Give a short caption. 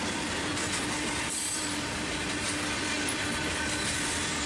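Freight train of coal hopper cars rolling past at close range: a loud, steady rumble of steel wheels on the rails, with a steady wheel-squeal tone running through it.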